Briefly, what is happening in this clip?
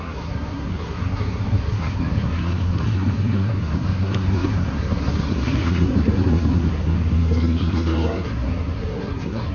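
City street traffic at a crossing: cars and a motor scooter driving past.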